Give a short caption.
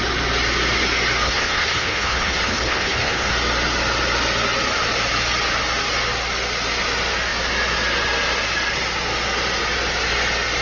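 Steam hissing steadily and loudly from Isle of Man Railway No. 4 Loch, a Beyer Peacock 2-4-0T steam locomotive standing in steam.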